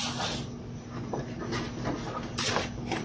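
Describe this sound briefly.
Clear stamp sheet and its paper-and-card packaging being handled: a run of short rustles and crinkles.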